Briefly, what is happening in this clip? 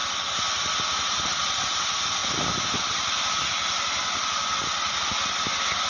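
Vertical band saw running steadily.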